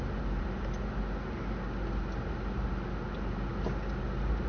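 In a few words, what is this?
car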